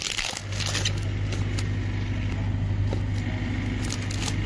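Cardboard box flaps being pulled open by hand, a rustling scrape in the first second and a few light crackles later, over a steady low engine hum.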